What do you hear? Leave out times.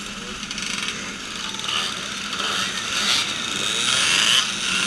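Several small moped engines running and revving together, a dense buzz whose pitch rises and falls as throttles are worked.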